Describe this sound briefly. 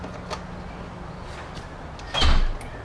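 Scattered clicks and knocks of hands and a socket extension working at the engine's spark plug wells, metal tool against the plastic engine cover and fittings.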